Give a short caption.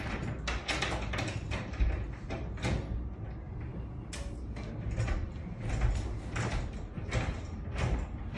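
Irregular metal clicks, knocks and scraping as a steel lift-motor tube is held to ceiling strut channel and its bolts are turned in by hand.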